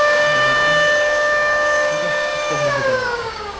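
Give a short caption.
Dong Cheng 500 W electric hand planer running free with no wood under it: a steady high whine at full speed.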